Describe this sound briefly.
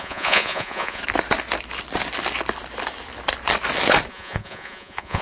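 Packaging crinkling and rustling, with scattered clicks and taps from handling trading cards and boxes.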